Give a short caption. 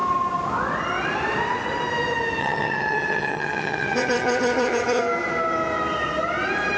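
Fire truck siren wailing.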